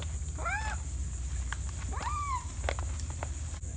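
Two short animal calls about a second and a half apart, each rising then falling in pitch, over a steady high hiss.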